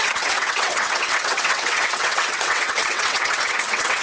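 Audience applauding steadily, many hands clapping at once, as a speaker is thanked at the end of his talk.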